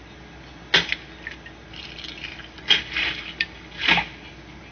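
Eggs cracked against the rim of a mixing bowl: three sharp cracks, the second followed by a short rustle.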